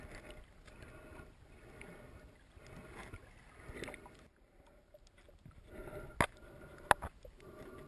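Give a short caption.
Underwater sound heard through a waterproof camera.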